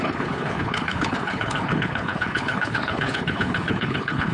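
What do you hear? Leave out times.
Diesel engines of two-wheel power tillers chugging steadily with a fast, even firing pulse as they pull loaded trailers through mud.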